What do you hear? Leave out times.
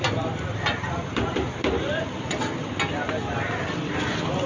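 Parathas sizzling on a large flat griddle while a metal spatula scrapes and taps against it, giving irregular sharp clicks over a steady hiss.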